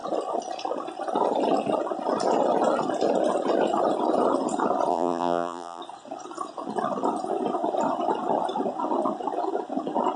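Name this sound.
water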